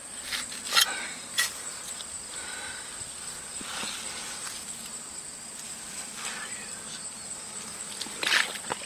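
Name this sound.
digging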